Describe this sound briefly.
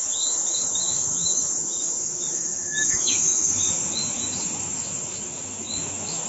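A faint, steady high-pitched drone of summer cicadas.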